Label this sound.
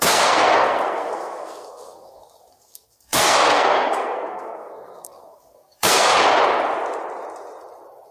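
handgun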